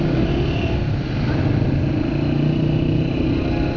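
Single-cylinder engine of a BMW G310GS motorcycle running steadily under way.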